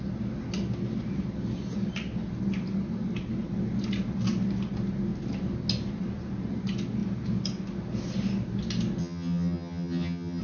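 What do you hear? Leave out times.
Close-up eating sounds: wet chewing, lip smacks and fingers squishing rice and pork trotter, heard as many short irregular clicks over a steady low hum.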